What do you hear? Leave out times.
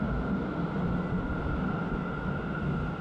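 Sendai Subway Tozai Line train moving along the platform: a steady electric whine over the rumble of the running train.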